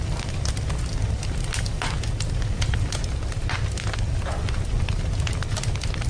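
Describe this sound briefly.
Wood fire in a fireplace crackling, with irregular sharp pops over a steady low rumble of the flames.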